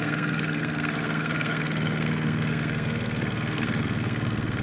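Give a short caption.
Single-cylinder diesel engine of a two-wheel walking tractor running steadily as it pulls a loaded trailer through mud.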